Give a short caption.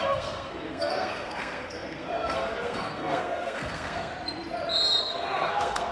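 Basketball game in a gym: crowd voices and a basketball bouncing on the hardwood court.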